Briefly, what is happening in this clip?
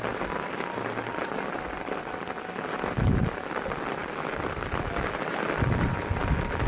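Heavy rain falling steadily on paddy fields, trees and roofs, a dense even hiss.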